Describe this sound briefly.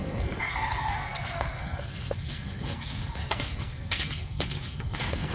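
Flattened cardboard sheets slid and handled in a car's cargo area.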